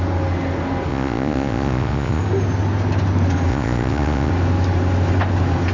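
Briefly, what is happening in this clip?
Toy RC excavator working.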